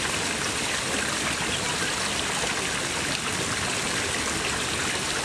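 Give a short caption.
Water jets from several carved stone dragon-head spouts pouring steadily into a pond, a continuous even splashing.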